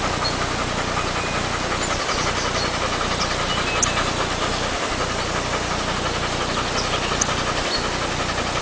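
Dog panting steadily, with a few faint high chirps in the background.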